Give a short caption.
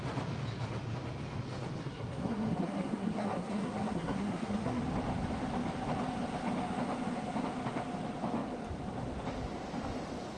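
Nagoya Higashiyama Line subway train running past on an open-air surface track, a steady rail rumble.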